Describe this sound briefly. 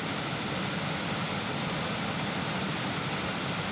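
A waterfall pouring into a stream: a steady, unbroken rush of falling water.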